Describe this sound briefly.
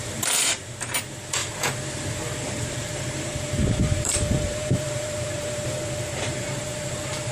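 Small metallic clicks and a brief scrape from tweezers and fingers seating the little metal home-button bracket on the metal back shield of an iPhone 6 Plus display assembly.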